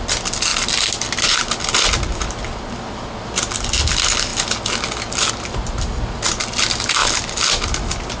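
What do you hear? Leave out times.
Trading card pack wrappers being torn open and crinkled, with cards handled in between, in faint, short scattered bursts.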